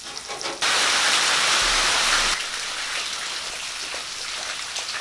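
Hot oil sizzling as marinated sardines fry, loud from about half a second in, then quieter, cutting off suddenly near the end.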